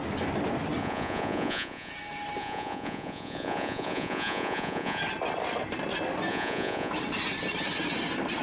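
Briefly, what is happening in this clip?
A freight train hauled by a Mohawk, Adirondack & Northern diesel locomotive rolls slowly past, its wheels squealing in high steady tones with rail-joint clicks.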